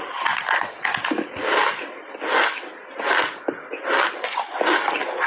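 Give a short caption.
Shaved ice coated in milk powder being bitten and chewed in big mouthfuls.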